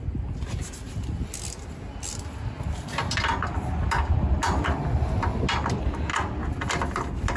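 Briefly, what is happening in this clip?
Irregular metallic clicks and clinks of a wrench working at bolts on a small engine's recoil starter, some strikes ringing briefly.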